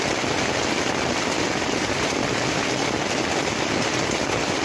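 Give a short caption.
Steady rain falling on a plastic tarpaulin shelter and the surrounding forest, with water streaming off the tarp's edge.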